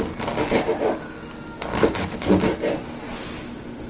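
Knife sawing through smoked hot links on a cutting board: faint scraping and tapping in two spells, one in the first second and another about two seconds in.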